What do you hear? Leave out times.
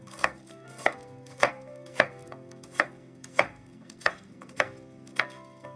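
Kitchen knife dicing onion on a wooden cutting board.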